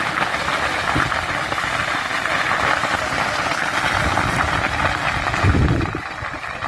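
Vegetation fire burning: a dense, continuous crackling of burning brush and dry leaves, with a brief low rumble about six seconds in.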